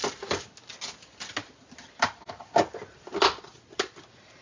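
Plastic stamping supplies and a cellophane bag being handled and put away on a craft mat: irregular light clicks, taps and rustles, with a sharper knock about three and a half seconds in.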